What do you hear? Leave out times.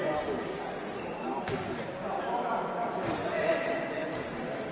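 Futsal played on an indoor hall court.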